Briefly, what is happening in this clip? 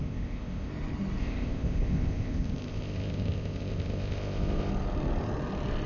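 Wind rumbling on the camera microphone and tyres rolling on tarmac as a road e-bike is ridden along.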